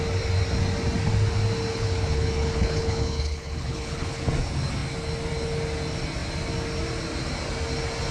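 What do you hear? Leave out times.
Steady machine drone.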